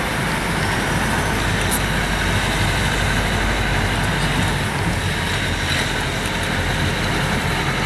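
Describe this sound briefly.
Car interior noise while driving on an asphalt road: steady low engine and tyre rumble.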